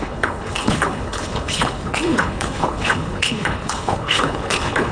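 Table tennis rally: a celluloid ball struck by rubber-faced rackets and bouncing on the table, a quick, irregular series of sharp clicks, several a second.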